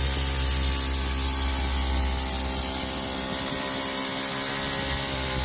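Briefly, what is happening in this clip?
Miniature live-steam traction engine running under steam, its small engine giving a steady fast buzz under a high hiss.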